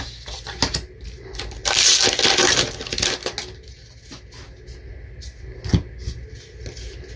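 A foil booster-pack wrapper being torn open and crinkled, a noisy rip of about two seconds starting a little over one and a half seconds in, with light clicks of cards being handled around it.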